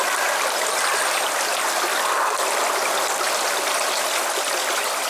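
Small shallow stream running over a gravel bed: a steady, even babble of flowing water.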